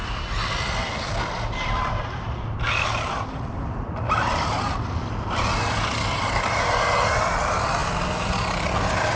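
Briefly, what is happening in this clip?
Electric 1/8-scale RC buggy (Kyosho MP9e) running on a dirt track, its motor whine faintly rising and falling as it accelerates and slows, over a steady outdoor rumble and hiss.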